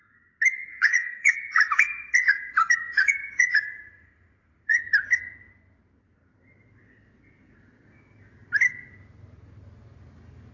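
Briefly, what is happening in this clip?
Yellow-vented bulbul singing: bursts of quick, bubbly, liquid whistled notes in short phrases.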